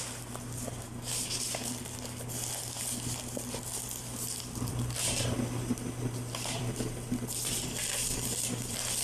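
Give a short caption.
Florist's wrapping paper and clear cellophane rustling and crinkling in short irregular rustles as a bouquet is wrapped and handled.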